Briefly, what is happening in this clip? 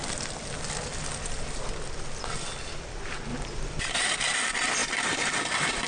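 Wood fire crackling with sharp pops while the burning embers are stirred and raked with a stick and a metal rod.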